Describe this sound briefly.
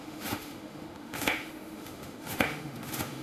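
Kitchen knife mincing garlic on a wooden cutting board.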